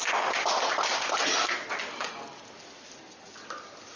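A small audience applauding, with dense patter of clapping that dies away after about two seconds and leaves only low room noise.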